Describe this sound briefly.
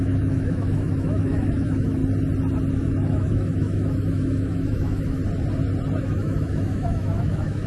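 Steady noise of a parked jet airliner running: a low hum with a steady higher tone over an even hiss.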